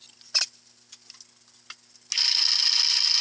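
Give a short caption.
Small metal push-drill part held against a spinning abrasive wheel in a drill press.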